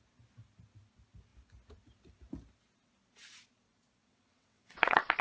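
Footsteps on a floor as a man walks in: a run of soft, low thuds over the first couple of seconds. Near the end comes a brief, loud burst of rapid pulses.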